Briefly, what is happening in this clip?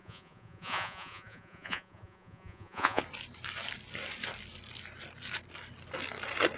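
Plastic wrapping of L.O.L. Surprise Pets toy packets being torn open and crinkled by hand.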